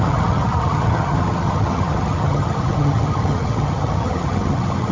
Pl. de la Gare, Saint-Avre, France - Cars and trains
Minidisc recording from 1999.
Tech Note : Sony ECM-MS907 -> Minidisc recording.
France métropolitaine, France, 18 July 1999, ~10:00